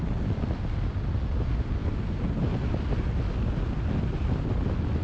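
Steady low wind and road rumble from a moving car, with wind buffeting the microphone.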